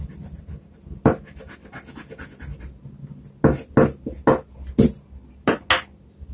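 A colored pencil scratching across paper in a run of short, separate strokes, most of them bunched in the second half.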